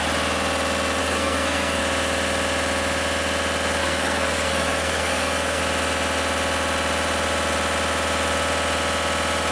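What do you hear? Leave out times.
Genie GS-4390 rough-terrain scissor lift's engine running steadily as the lift drives on gravel.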